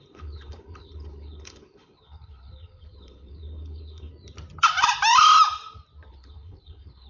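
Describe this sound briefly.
Green junglefowl crowing.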